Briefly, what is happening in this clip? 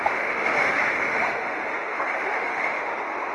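Rough ocean swell churning and splashing close around a sea kayak: a steady rushing wash of water with no distinct breaks.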